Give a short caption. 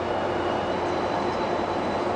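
Electric light-rail train rolling slowly along the platform: a steady rumble of wheels with an even electric motor hum.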